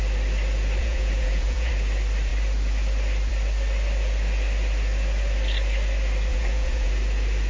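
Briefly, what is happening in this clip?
Steady, loud drone with a deep hum under an even hiss, unchanging throughout, with a few faint clicks.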